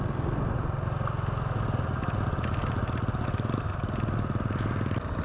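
Motorcycle engine running steadily at low speed, heard close up from the bike as it rides along a rough road.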